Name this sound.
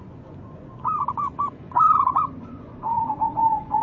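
zebra dove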